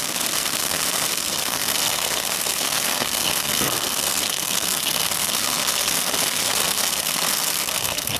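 Panda Feuerwerk 'Frozen' firework battery spraying a fountain of sparks with a loud, steady hiss. It breaks into a quick run of crackles and fades as it burns out near the end.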